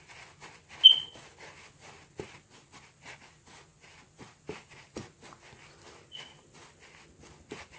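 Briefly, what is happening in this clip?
Crumpled tissue paper dabbed repeatedly onto a stretched canvas: irregular soft taps and paper rustle. A few short high chirps break in.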